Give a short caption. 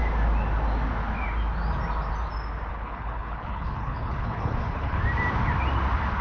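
Small birds chirping and singing over a low rumble of wind on the microphone.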